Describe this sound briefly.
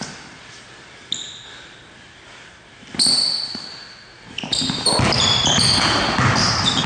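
Basketball being dribbled on a hardwood gym floor: irregular bounces that echo in the large hall.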